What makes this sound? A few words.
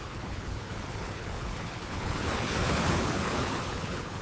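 sea waves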